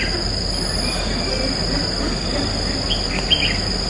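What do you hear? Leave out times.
Red-whiskered bulbuls giving short clusters of chirping calls, several bursts scattered through, over a steady high-pitched insect drone.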